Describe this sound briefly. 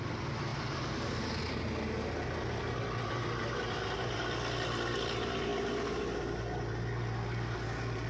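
Road traffic.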